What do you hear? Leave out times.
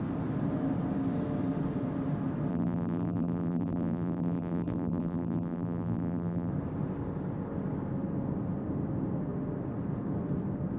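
Steady road and wind noise inside the cabin of a Kia EV6 AWD GT-Line electric car driving at speed, a low even rumble of tyres and air with no engine sound.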